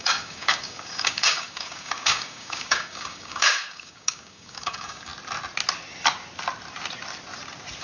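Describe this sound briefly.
Irregular sharp clicks and light plastic knocks from a GameFace M4 carbine airsoft gun being handled and its parts worked, several in quick runs with short gaps between.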